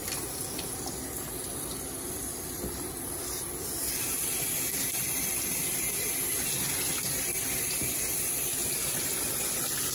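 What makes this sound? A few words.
hose sprayer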